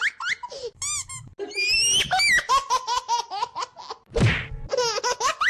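A man laughing in rapid, high-pitched bursts, with a long rising squeal a little past one and a half seconds in.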